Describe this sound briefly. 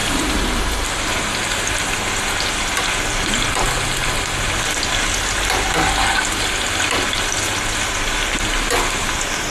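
Thin raw banana slices deep-frying in a pan of hot oil.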